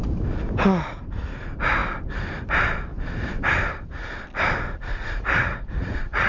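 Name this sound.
breathing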